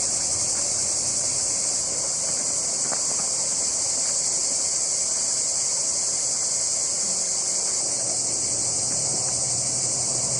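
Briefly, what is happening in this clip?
A steady, high-pitched chorus of forest insects, unbroken throughout.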